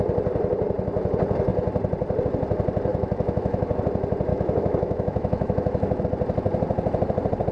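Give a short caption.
A railroad speeder's small engine running steadily at cruising speed as the car rolls along the track.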